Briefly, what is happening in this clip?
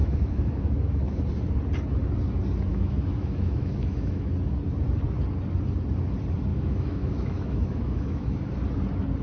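Boat engine running on the water with a steady low rumble and a faint hum.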